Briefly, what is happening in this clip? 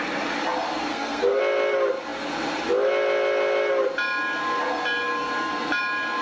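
O gauge model steam locomotives running on three-rail track, with the sound system's steady running noise.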